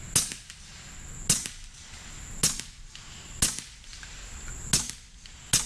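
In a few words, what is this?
air rifle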